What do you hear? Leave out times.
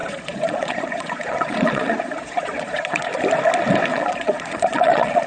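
Water gurgling and sloshing around a swimmer, rising and falling unevenly.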